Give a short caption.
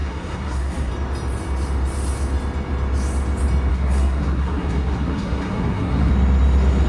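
Long Island Rail Road diesel-hauled train of bilevel coaches pulling past the platform.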